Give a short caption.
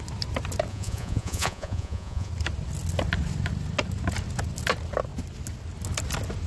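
A cast net being lowered into a pile on a bamboo raft: irregular sharp clicks and clinks from its sinkers knocking together and against the bamboo, over a low steady rumble.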